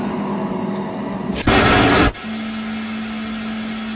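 A quiet, hissy film soundtrack, cut off about one and a half seconds in by a loud burst of TV static lasting well under a second. A steady low hum with faint hiss follows.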